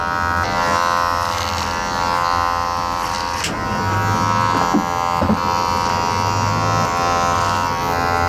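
Electric hair clipper running with a steady buzz while trimming a beard, with one sharp click about three and a half seconds in.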